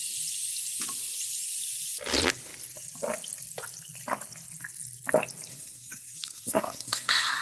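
Coca-Cola fizzing in a glass mug over ice just after being poured, the hiss fading away, then a string of swallowing gulps about a second apart as it is drunk.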